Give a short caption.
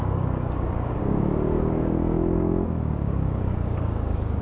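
Yamaha Aerox 155 scooter's single-cylinder engine under way.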